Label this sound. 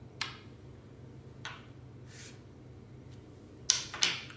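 game pieces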